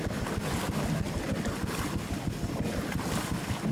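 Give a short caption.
A river boat under way, with water rushing and splashing along the hull at the bow, and wind buffeting the microphone in a steady low rumble.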